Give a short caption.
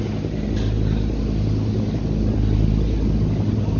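Boat engine running steadily, a low droning hum heard on board, over a haze of wind and water noise.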